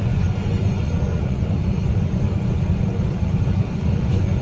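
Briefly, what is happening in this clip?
Cummins L9 diesel engine of an Alexander Dennis Enviro500 MMC double-decker bus, heard from the rear seats inside the cabin, droning steadily at cruising speed with tyre and road noise. The pitch holds even, with no gear changes or revving.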